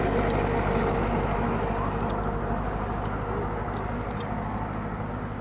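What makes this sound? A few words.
vehicle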